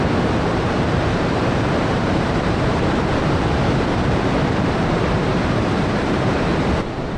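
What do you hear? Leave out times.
Ocean surf: a steady rushing roar of breaking waves and whitewater.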